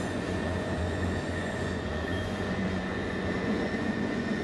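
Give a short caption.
CN intermodal freight train rolling by, its cars' steel wheels squealing on the rail: a steady rolling noise with several high, drawn-out squeal tones that shift in pitch and come and go.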